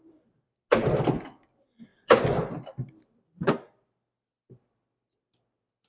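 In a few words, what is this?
recoil starter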